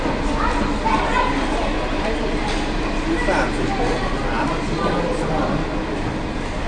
Postauto nach Dornach für die Weiterfahrt ins Laufental und ins Oberbaselbiet
Postauto nach Dornach, Wandersocken und Familien, Geplauder, viele Rucksäcke und Wurst für die Feuerstellen